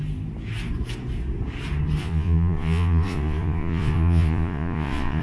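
A van's engine running low as the van creeps closer, growing louder, with footsteps on asphalt about twice a second.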